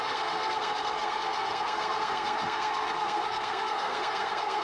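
Freshly rebuilt BMW E21 320 engine running steadily just after its first start since the rebuild, an even mechanical drone with a fast, regular beat.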